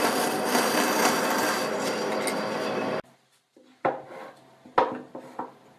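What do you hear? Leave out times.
Band saw cutting a circle out of a thick hardwood board.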